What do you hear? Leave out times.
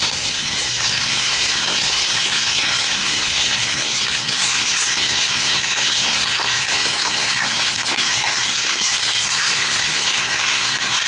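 Butter sizzling quietly in a hot nonstick frying pan, with a few sharp clicks.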